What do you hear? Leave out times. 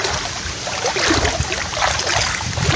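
Legs wading through shin-deep stream water.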